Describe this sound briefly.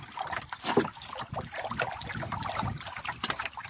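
Wind buffeting the microphone over water lapping against a small wooden canoe's hull, with scattered light clicks and knocks from handling in the boat.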